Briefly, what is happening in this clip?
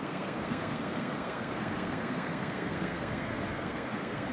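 Muddy floodwater rushing over gravel and dirt in shallow runoff channels: a steady, churning rush of fast-moving water.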